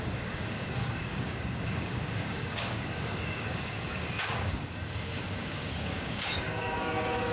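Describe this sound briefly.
Slow intermodal freight train rolling past: a steady rumble of steel wheels with clacking and occasional sharp clanks from the cars.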